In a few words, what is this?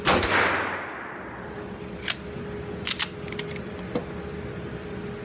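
pistol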